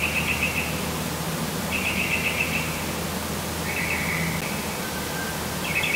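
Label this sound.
animal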